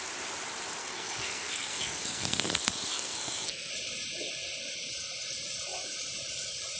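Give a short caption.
Heavy rain pouring down onto flooded ground, a dense, steady hiss.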